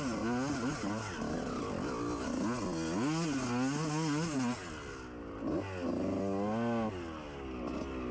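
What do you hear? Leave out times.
Dirt bike engine revving hard.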